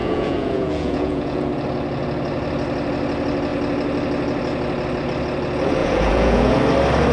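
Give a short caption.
Solaris Urbino 15 city bus heard from inside, its diesel engine and drivetrain running steadily.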